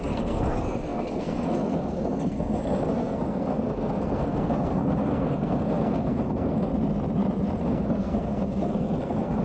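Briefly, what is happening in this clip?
Steady rolling rumble of an unpowered downhill gravity kart's wheels on a concrete track, heard from the rider's seat.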